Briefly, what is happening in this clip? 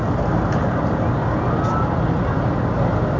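Steady low rumble of fire engines running.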